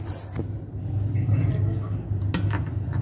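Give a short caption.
Metal cutlery clinking against a glass baking dish and tray.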